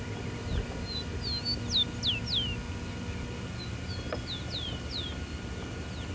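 A songbird singing two short phrases of quick, falling whistles, about two seconds apart, with a single sharp click just before the second phrase.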